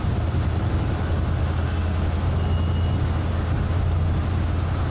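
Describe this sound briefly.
Steady running noise inside a Kominato Railway diesel railcar.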